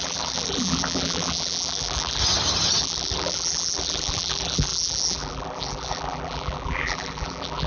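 Birds chirping and singing in a dense high-pitched chatter that cuts off suddenly about four and a half seconds in, leaving a few fainter, scattered chirps.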